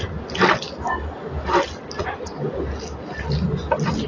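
Fingers working rice into a wet pork curry on a plate: soft, sticky squishes and clicks at irregular moments, about one a second.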